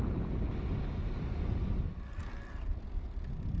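Wind rushing over the microphone of a moving electric trike, a steady low rumble with road noise underneath.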